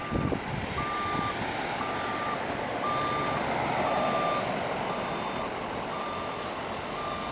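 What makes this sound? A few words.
reversing alarm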